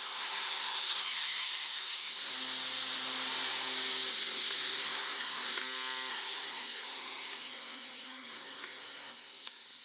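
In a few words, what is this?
ambient noise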